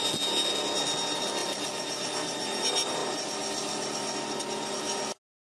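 Handheld rotary tool spinning a sanding drum against wood: a steady high whine over rasping as the drum sands a curved edge. It cuts off suddenly near the end.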